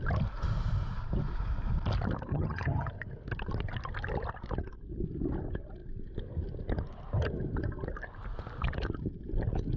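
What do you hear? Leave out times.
Water gurgling and knocking around a freediver underwater.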